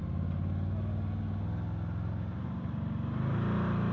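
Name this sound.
UTV engine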